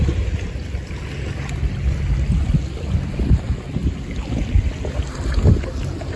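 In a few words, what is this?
wind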